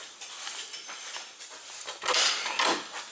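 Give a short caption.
A closet door being opened.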